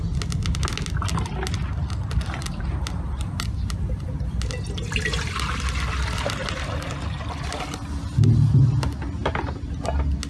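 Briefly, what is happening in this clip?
Food-preparation sounds: water poured and splashing in a plastic bowl, a cleaver knocking on a wooden chopping board, and scattered small clicks and taps.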